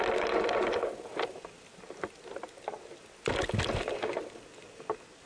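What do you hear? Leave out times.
Underwater sound picked up by a camera below the surface.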